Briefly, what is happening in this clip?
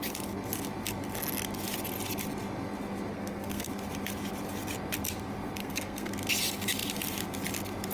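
Steady hum of a screen-separator machine, with irregular crackling and scraping clicks as a Samsung Galaxy S6 edge glass-and-LCD screen is pressed and slid across its metal plate by a gloved hand.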